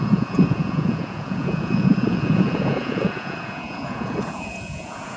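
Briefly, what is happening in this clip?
ATR twin-turboprop airliner climbing away after takeoff: a fluttering rumble from its engines and propellers.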